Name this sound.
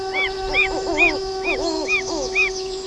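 bird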